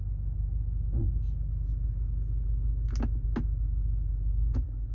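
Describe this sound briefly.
Low, steady rumble of the BMW M5 Competition's 4.4-litre twin-turbo V8 on the move.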